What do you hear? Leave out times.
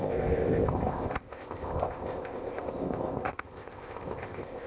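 Heavy rain falling in a steady rush, with water spilling off a roof edge.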